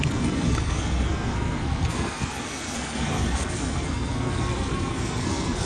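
Steady rumble of a vehicle engine with an even wash of noise over it, a couple of clicks at the start, cutting off suddenly near the end.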